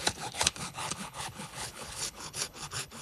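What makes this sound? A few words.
hand saw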